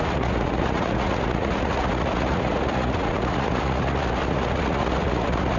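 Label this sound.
train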